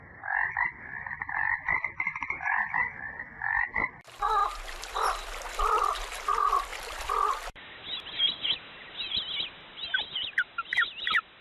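Frogs croaking in short repeated calls, with a cut partway to a lower call that repeats about twice a second. About two-thirds in, an African penguin brays: a run of short rising notes that quickens toward the end.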